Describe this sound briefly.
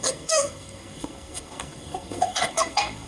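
A dog chewing a loose plastic toy squeaker, torn out of a plush alligator toy, setting it squeaking over and over.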